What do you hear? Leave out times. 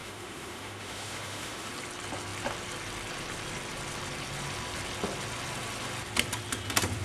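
A creamy sauce bubbling and simmering in a frying pan.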